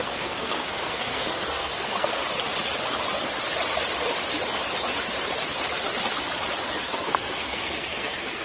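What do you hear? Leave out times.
A small stream running over rocks, a steady rush of water throughout.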